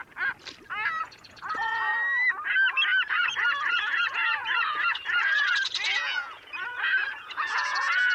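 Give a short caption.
A flock of birds calling.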